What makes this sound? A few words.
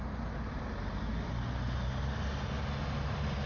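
engine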